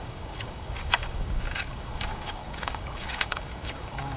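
Flooded River Wharfe flowing past the bank: a steady low rush with many small crisp splashes and gurgles of water at the edge. A short falling call comes near the end.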